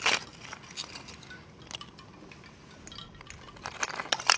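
Hard shells clinking and clicking against each other, like oyster shells knocked together: two sharp clinks at the start, then scattered single clicks, and a quick run of louder clinks about four seconds in.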